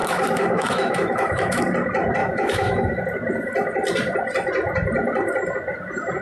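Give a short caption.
Windmill puzzle cube being turned by hand.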